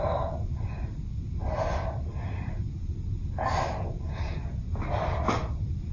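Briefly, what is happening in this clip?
A woman breathing hard during exercise.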